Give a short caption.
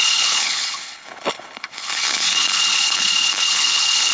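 Metal lathe turning the face of a small brass flywheel. There are four cutting passes of hissing machining noise with a steady high whine, each tailing off, with short silent gaps between them.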